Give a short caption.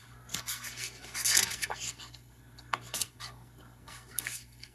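Pages of a printed paperback booklet being turned by hand, one after another, each turn a short paper rustle or flap at an uneven pace.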